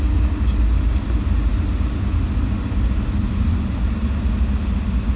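Steady low road and tyre rumble inside the cabin of a BMW 7 Series rolling at about 35 km/h.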